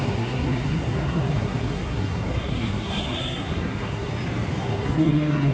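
Steady noise of road traffic and running engines, with a brief high tone about two and a half seconds in.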